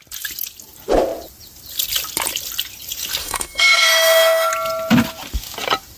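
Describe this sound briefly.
Water dripping into a plastic jug, with scattered taps and knocks as the jug and its cap are handled.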